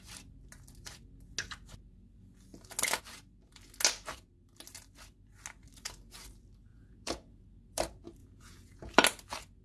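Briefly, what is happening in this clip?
Thick slime being pressed, stretched and pulled apart by hand on a tabletop, giving irregular sticky crackles and snaps as it tears.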